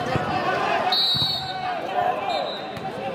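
Crowd and players shouting and chattering throughout, with a few sharp thuds of a volleyball bouncing on the court. A short, high referee's whistle sounds about a second in, signalling the serve.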